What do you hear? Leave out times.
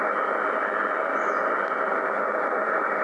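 HF SSB receiver of a homebrew GEK-2C transceiver hissing steadily through its speaker in LSB as the tuning knob is turned across the 40-metre band, with a few faint clicks.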